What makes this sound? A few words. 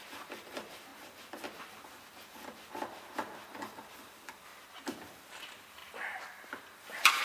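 screwdriver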